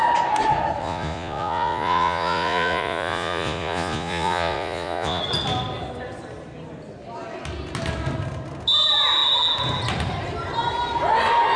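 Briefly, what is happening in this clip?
Indoor volleyball in a gym: a volleyball thuds and bounces on the hardwood floor while players call out and shout.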